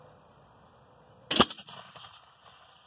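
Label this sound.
propane cannon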